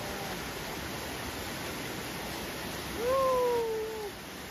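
Rushing white-water rapids of a mountain river. About three seconds in, a drawn-out shouted call rises and then slides slowly down in pitch for about a second, standing out over the water.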